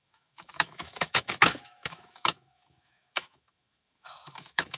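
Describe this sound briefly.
Plastic border punch on a punch-around-the-page track being worked along a sheet of thick cardstock: irregular clicks and clacks as the punch is pressed through the card and shifted into place for the next cut.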